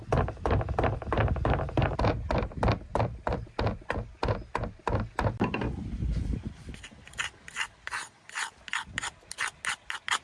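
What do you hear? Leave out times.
Wooden pestle pounding rosemary in a wooden mortar.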